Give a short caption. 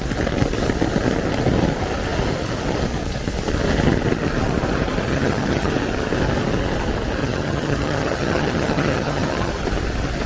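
Heavy rain drumming steadily on an umbrella, with rain splashing on the street.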